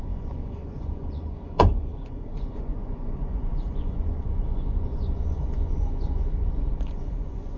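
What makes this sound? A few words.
tow bar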